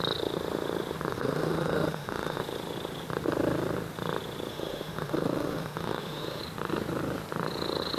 Sound effects > Animals
Cat Purring
A cat is purring happily after dinner
cat, pet, purring, kitty, kitten, purr, pets, cats